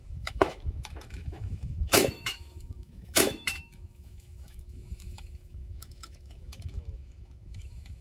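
Three rifle shots at steel targets, each answered by the clang of the steel plate. They come about half a second in, just past two seconds and about three and a half seconds in; the last plate keeps ringing with a steady tone for a few seconds.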